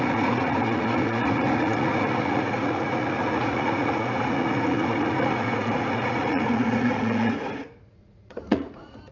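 Gaggia Brera super-automatic espresso machine running its coffee cycle: a steady mechanical buzz with a low hum for about eight seconds, which then stops suddenly, followed by a faint click. A foam pad now wedges the side panel tight against the inner plastic to stop it rattling, and the sound is more muffled.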